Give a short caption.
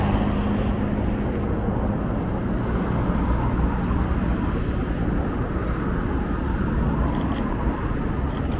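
Road traffic on a city street: cars passing over a steady low rumble of wind on the microphone from cycling.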